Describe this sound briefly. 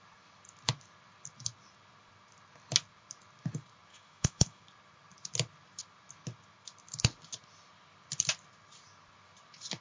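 Small plastic building bricks being handled and pressed together by hand.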